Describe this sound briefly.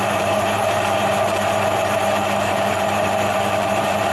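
Metal lathe running steadily, its motor and gearing humming, while a boring bar takes a light cut in the bore of a brass flywheel.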